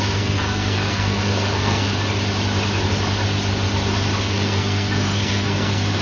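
A steady low hum from a running appliance or machine, unbroken and even in level.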